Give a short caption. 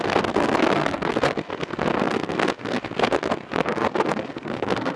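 Heavy wind rush buffeting the microphone of a motorcycle at riding speed, rising and falling in gusts.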